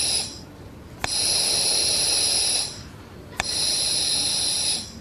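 Oxygen machine cycling: a click, then about a second and a half of hissing with a high whistling tone, then a short lull, repeating about every two and a half seconds. It cuts off near the end.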